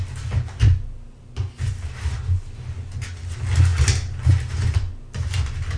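Crispy breaded fried fish being pulled apart by hand on a metal tray: crackling of the coating, with dull knocks and handling thumps from the table.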